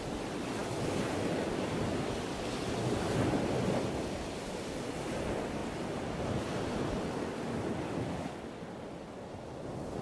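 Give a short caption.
Small ocean waves breaking and washing up a sandy beach, rising and falling in loudness, with a low rumble of wind on the microphone underneath.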